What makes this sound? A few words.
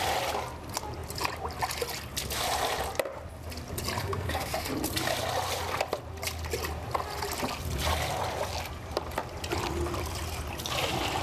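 water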